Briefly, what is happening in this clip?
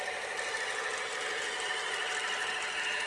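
Two USA Trains NW2 G-scale model diesel switchers pulling a freight train on garden railway track.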